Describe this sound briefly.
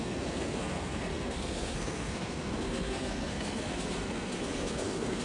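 Freight train's covered hopper cars rolling steadily past: a continuous rumble and rattle of the cars with the wheels clicking over the rail joints.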